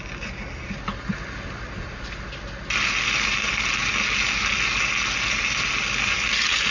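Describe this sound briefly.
Slices of duck meat sizzling in a small frying pan.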